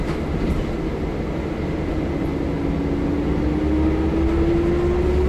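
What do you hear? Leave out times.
Scania L94UB bus under way, heard from inside the passenger saloon.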